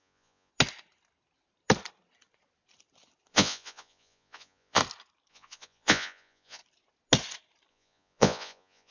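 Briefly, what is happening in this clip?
Axe chopping through a thin fallen log.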